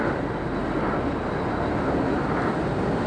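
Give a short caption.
Bombardier Cobra low-floor tram approaching along the street rails.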